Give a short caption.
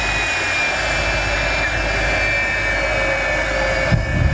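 Jet-powered semi truck's turbine engine running with a steady high whine.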